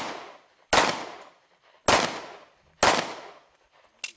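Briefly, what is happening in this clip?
Heckler & Koch P2000 pistol fired in single shots, each ringing out with a short echo.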